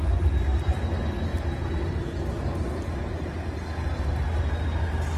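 Steady outdoor ambience on a rainy night: a constant low rumble under an even wash of rain noise, with no distinct events.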